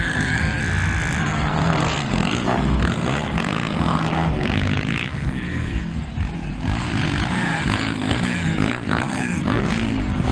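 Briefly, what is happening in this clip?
Motocross dirt bike engines revving hard and easing off as riders race around the track, the pitch rising and falling repeatedly.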